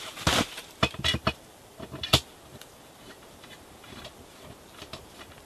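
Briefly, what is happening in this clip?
Clicks, clinks and knocks of a telescoping metal tent pole being handled and adjusted.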